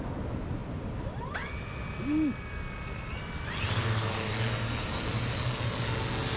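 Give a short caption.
Surf and wind on the microphone.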